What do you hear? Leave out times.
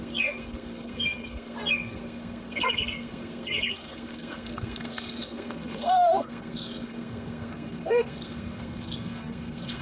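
A songbird singing: several series of short, evenly repeated whistled notes, most sliding down in pitch, each series of a different note, over a faint steady hum.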